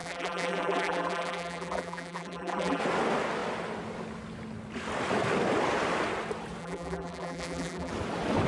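Small waves washing up on a sandy shore, swelling and falling back three times a couple of seconds apart.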